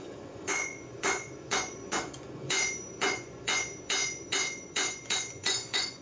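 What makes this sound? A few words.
hammer and anvil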